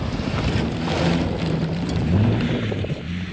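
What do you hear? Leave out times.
Engines of old rally cars being driven hard on a loose gravel course, one car after another, with tyre and wind noise underneath.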